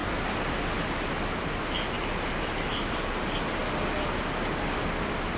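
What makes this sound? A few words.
creek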